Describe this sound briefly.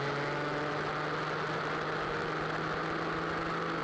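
West Bend two-stroke kart engine running hard, heard onboard, its pitch rising as it accelerates down the straights and dropping as it slows for corners, several times over. Loud and continuous.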